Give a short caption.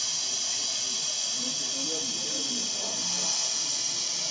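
Sound system of a 1:32 Gauge 1 brass model of a Prussian T 9.3 (class 91.3) tank steam locomotive, played through its onboard loudspeaker.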